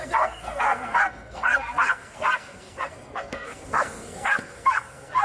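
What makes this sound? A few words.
dog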